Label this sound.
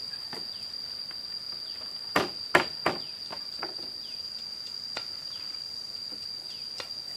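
bamboo striking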